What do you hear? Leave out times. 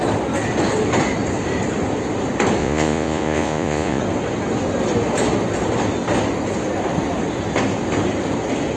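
Indian Railways passenger train running at speed over a river bridge, heard from inside the coach by the window: a steady rumble of wheels on rail, with scattered sharp clicks at irregular spacing.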